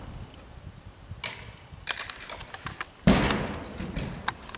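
Ice-tool picks and shafts clicking, scraping and knocking against plastic climbing holds and the wall panels as a dry-tooler climbs. The loudest is one heavy knock with a deep thud about three and a half seconds in.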